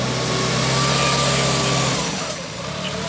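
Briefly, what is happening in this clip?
Solis compact tractor's small diesel engine running as the tractor is driven around, its engine speed rising and falling.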